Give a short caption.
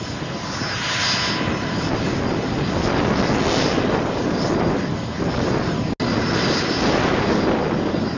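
Mil Mi-8-family military helicopter running on the ground, its turbine and rotor noise steady with a thin high whine, while people's voices mix in. The sound breaks off and resumes abruptly a few times.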